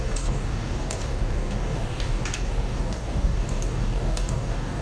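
Computer keyboard keys clicking as text is typed and corrected: scattered, irregular keystrokes over a steady low background hum.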